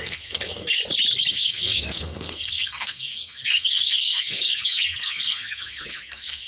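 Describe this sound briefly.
A flock of budgerigars chattering together: a dense, continuous twitter of many overlapping chirps.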